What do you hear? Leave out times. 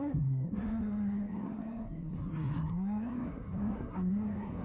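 Nissan 350Z's V6 engine heard from inside the cabin on a drift run, revving up and down over and over as the throttle is worked, with tyres squealing.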